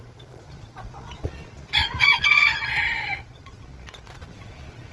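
A rooster crowing once, about two seconds in, lasting about a second and a half.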